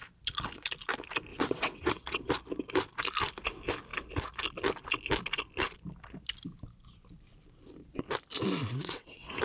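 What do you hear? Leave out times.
Close-miked chewing of crunchy food: dense runs of crisp crunches with short pauses between mouthfuls.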